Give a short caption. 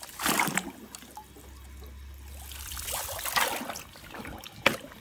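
Pool skimmer net swishing through swimming-pool water and lifted out, water splashing and trickling out through the mesh, with a few sharp knocks.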